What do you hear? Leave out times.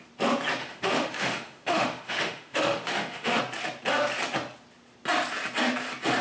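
Hand fret saw cutting through a stacked veneer pack on a bird's-beak plate.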